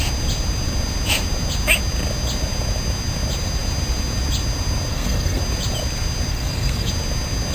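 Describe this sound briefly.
A saluki and a cat play-fighting on grass: a few small clicks and scuffles from mouthing and pawing over a steady low background rumble.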